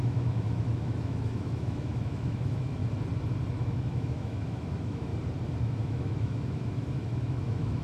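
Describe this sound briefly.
Cummins ISL9 diesel engine of a NABI 40-SFW transit bus heard from on board while the bus is driven.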